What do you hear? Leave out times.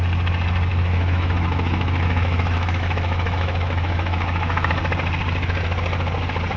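An aircraft engine running steadily close by.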